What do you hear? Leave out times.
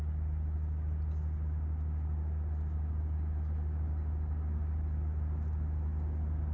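Steady, unchanging low engine hum with a few faint light ticks.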